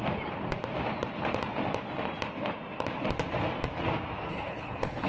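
Aerial firework shells bursting overhead in an irregular, rapid series of sharp bangs over a steady crackle, the bangs thinning out near the end.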